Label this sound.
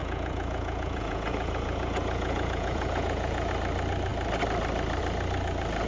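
diesel engine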